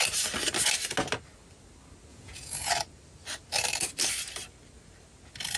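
Scissors snipping into black paper, making short cuts in four quick groups with pauses between, and a sharp click of the blades closing now and then.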